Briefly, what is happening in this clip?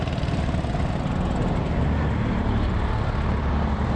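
Road traffic heard from a bicycle: motor vehicles running under a loud, steady low rumble.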